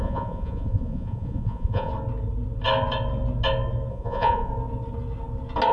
metallic constructions on abandoned water tower. 4 contact microphones
27 September 2017